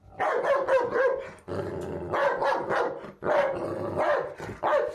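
Black schnauzer "talking" loudly: four long, drawn-out vocal bouts, half bark and half growl, with the pitch bending up and down within each.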